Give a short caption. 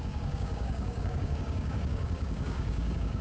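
Motorcycle engine pulling up through the gears.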